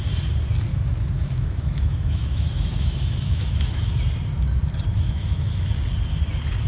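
Outdoor ambience: a steady low rumble, a thin high-pitched buzz that comes and goes in stretches of a couple of seconds, and a few faint clicks.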